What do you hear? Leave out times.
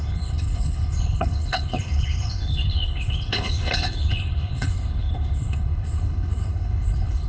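Metal spoons and forks clinking against plates and serving platters in scattered, irregular taps, with birds chirping over a low steady hum.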